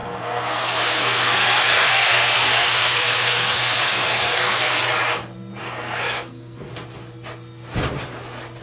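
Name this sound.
air blow gun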